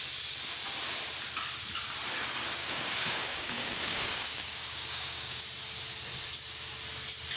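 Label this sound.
spray gun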